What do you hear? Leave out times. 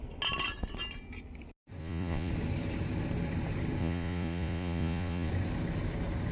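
A few sharp, ringing clinks of hard fired bricks knocked together as they are handled.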